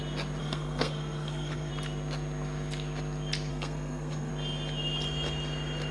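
Eating by hand from a plate: fingers mixing rice and curry, with chewing and small wet mouth clicks, over a steady low hum. A thin, steady high tone comes in about four and a half seconds in.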